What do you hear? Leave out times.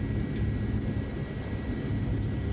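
Inside the cabin of a McDonnell Douglas MD-88, its rear-mounted Pratt & Whitney JT8D turbofan runs at taxi power: a steady low hum with a thin high whine over it. The plane is taxiing on one engine, the left.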